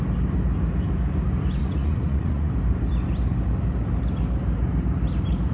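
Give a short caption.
Steady low rumble from a Norfolk Southern freight train of tank cars and covered hoppers, with small birds chirping now and then.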